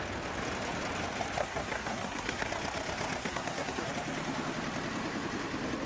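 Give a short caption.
Vintage tractor engines running as the tractors drive past in turn, a rapid, even chugging throughout.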